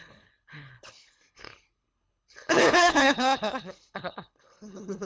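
Girls laughing: a loud, wavering, high-pitched vocal outburst about halfway through, then short choppy laughs and another drawn-out voice sound near the end.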